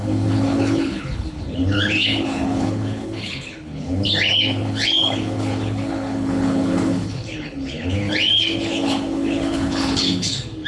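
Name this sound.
parrot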